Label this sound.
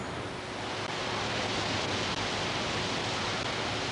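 wind in trees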